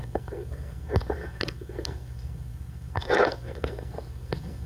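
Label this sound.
crunching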